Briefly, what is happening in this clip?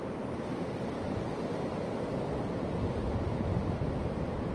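Steady wash of ocean surf breaking along the beach, mixed with wind.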